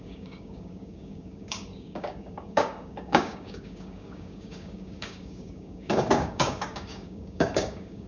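Scattered light knocks and clatters of things being handled at a kitchen bench around an espresso machine, with a quick cluster of them about five and a half to six and a half seconds in, over a faint steady hum.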